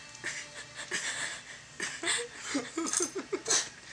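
A man laughing, breathy at first, then a quick run of about half a dozen 'ha' pulses a little past halfway.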